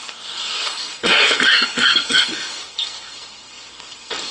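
A man coughing, a quick run of short coughs about a second in, over a steady low hiss.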